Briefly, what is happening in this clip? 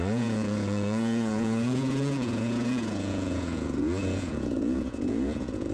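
KTM 250 EXC two-stroke enduro bike engine under way, revving up and down again and again as the throttle is worked.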